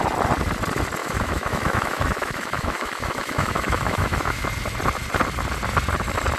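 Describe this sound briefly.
Motorcycle engines running at riding speed, with wind buffeting the microphone in uneven gusts.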